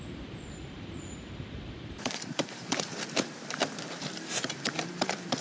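Short steel shovel chopping and scraping into forest soil: a string of sharp, irregular chops, two or three a second, starting about two seconds in after a faint steady background.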